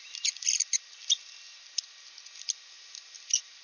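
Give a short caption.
Many quick, irregular small clicks and ticks, thin with no bass, from handling the plastic suction-cup bridge of a windshield chip repair kit on the glass.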